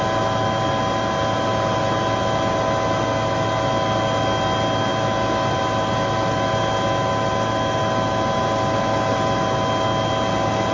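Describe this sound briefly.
Helicopter in level flight heard from inside the cabin: a steady drone of engine and rotor with several high whining tones over it, unchanging throughout.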